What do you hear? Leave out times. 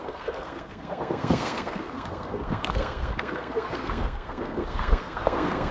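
Wading through shallow flood water and corn stubble.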